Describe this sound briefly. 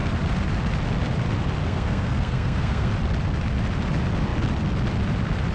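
Loud, steady rush of freefall wind buffeting a skydiving camera's microphone.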